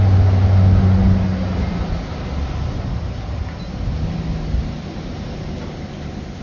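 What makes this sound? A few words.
vehicle engine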